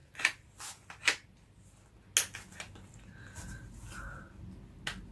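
Folded umbrella and its fabric canopy being handled, giving a string of short, sharp, unevenly spaced rustles and crinkles.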